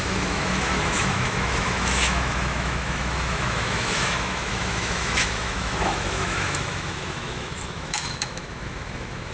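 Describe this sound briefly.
Lathe running with a steady motor hum.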